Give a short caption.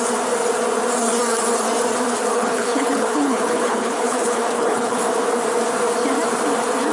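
Many honeybees buzzing at a hive entrance.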